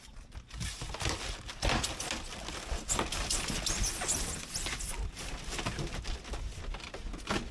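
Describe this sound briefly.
Handling and unwrapping a plastic-wrapped styrofoam shipping box: plastic wrap crinkling, with scattered knocks and clicks.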